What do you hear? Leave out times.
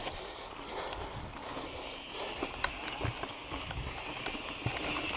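Mountain bike rolling over slickrock and sandy dirt: a steady rush of tyre and trail noise with scattered sharp clicks and knocks from the bike, plus some wind on the microphone.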